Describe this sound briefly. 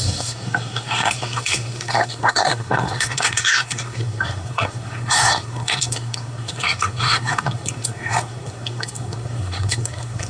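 A person chewing and crunching food.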